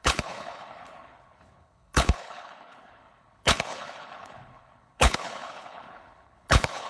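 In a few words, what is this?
handgun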